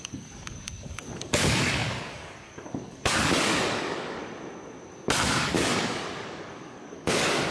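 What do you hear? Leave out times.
Aerial fireworks bursting overhead: a few faint crackles.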